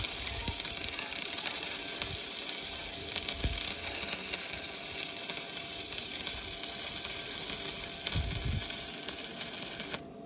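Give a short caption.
Stick (arc) welding with a Bestarc MIG145 multi-process welder: the electrode arc gives a steady crackling sizzle as it runs along a steel joint.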